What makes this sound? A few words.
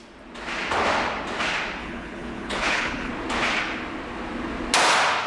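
pistol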